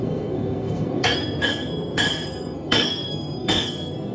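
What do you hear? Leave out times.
Hand hammer striking hot coil-spring steel on an anvil while forging a knife blade: a quick flurry of light taps.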